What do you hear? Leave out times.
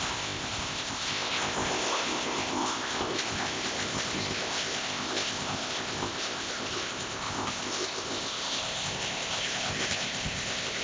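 Water rushing and splashing at the bow of a moving boat, with wind on the microphone.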